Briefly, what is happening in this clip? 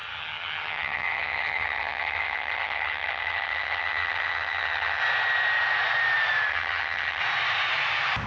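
Jet airliner touching down on a wet runway.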